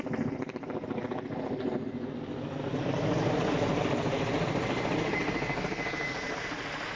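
A loud, steady engine drone with a fast throb, swelling about halfway through, with a faint high whine near the end.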